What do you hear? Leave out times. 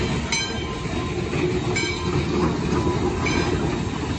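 Baldwin 0-6-0 steam locomotive No. 58 running slowly past at close range.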